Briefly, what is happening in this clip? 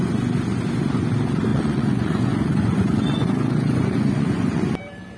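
Many motorbike and scooter engines running together as a stream of traffic crosses the tracks.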